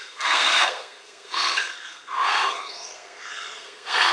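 A person breathing hard from exertion during burpees, loud exhales and gasping inhales about once a second.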